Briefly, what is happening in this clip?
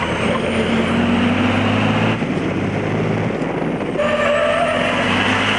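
Racing trucks' diesel engines running hard at speed on the track. The engine sound changes abruptly a few times, as the pictures cut between trucks.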